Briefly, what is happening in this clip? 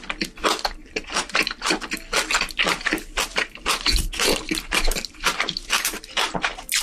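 A person chewing spicy braised seafood and rice close to the microphone.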